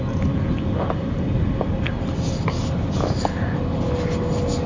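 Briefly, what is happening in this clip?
Steady low wind noise buffeting the microphone in open country.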